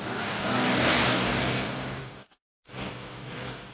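ATV engine running steadily as the quad ploughs through wet mud and water, with a hiss of splashing that swells and fades over the first two seconds. The sound cuts out completely for about half a second, then the engine is heard again.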